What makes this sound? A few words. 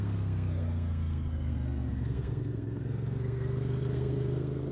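motorcycle engine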